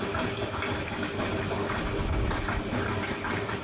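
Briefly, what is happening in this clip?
Currys Essentials washing machine drum tumbling a wet load.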